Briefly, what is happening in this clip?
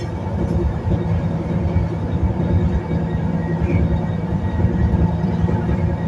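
Batara Kresna diesel railbus running, heard from inside the car: a steady engine hum over the rumble and fine rattle of wheels on rail.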